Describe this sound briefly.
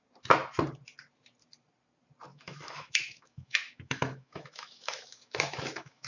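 Trading cards being shuffled and set down, with the crinkle of a shiny foil card pack wrapper being handled and torn open.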